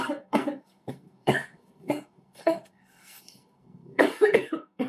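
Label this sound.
cough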